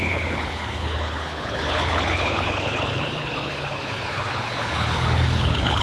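Mercedes S63 AMG twin-turbo V8 with an aftermarket HMS exhaust, running at low speed with a deep, loud exhaust rumble that swells a couple of times.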